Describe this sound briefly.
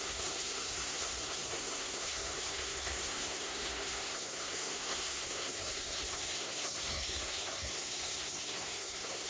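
Airbrush spraying paint.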